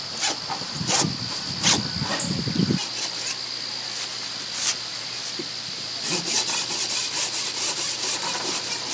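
A large knife sawing through a pumpkin's thick rind, cutting around the top: rough rasping strokes, heaviest in the first few seconds, then lighter scraping cuts. A steady high tone runs behind it.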